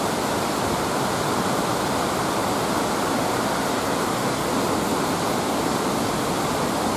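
Steady rush of the Ryuzu Falls cascade: falling water making an even hiss at a constant level.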